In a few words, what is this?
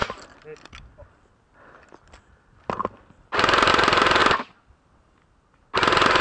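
airsoft gun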